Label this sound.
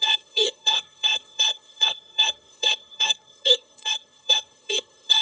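metal detector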